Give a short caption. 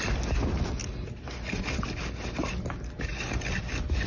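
Sticky lint roller rolled over woven sofa upholstery, its adhesive tape crackling and tearing as it peels off the fabric, in two rough bouts.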